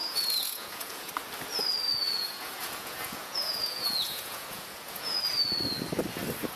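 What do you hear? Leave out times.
Thin silver foil crinkling and rustling as it is handled, a crackle of small clicks throughout.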